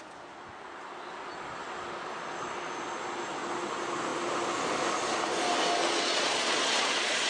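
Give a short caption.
A train approaching and passing by on the rails.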